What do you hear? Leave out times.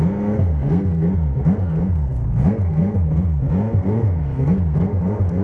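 Snowmobile engine being throttled on and off over and over.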